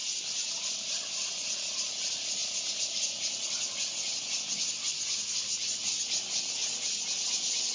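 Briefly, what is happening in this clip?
Insects, such as cicadas, buzzing in the roadside trees as a steady, high, rapidly pulsing hiss.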